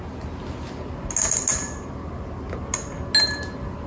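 A few light clinks with brief ringing, a cluster about one and a half seconds in and two more near three seconds: hops dropping into a ceramic pouring bowl on a kitchen scale.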